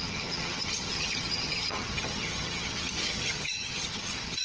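Metal spoon stirring a wet gram-flour (besan) batter in a glass bowl, with light scrapes and a ringing clink of spoon against glass near the end. A steady low hum runs underneath.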